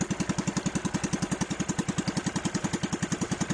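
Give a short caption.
Small boat engine running steadily with a rapid, even beat, pushing a narrow banca across the lake.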